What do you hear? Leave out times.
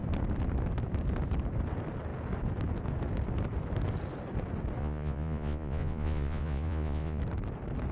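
Heavy wind buffeting on the microphone of a Vespa scooter on the move, with the scooter's engine running underneath.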